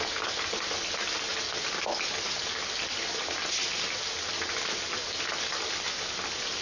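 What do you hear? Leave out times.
Chicken wings deep-frying in a wide pan of hot oil: a steady, dense sizzle and crackle of bubbling oil.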